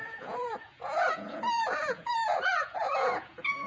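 A litter of bully puppies whining and yelping: many short, high calls a few each second, overlapping at different pitches.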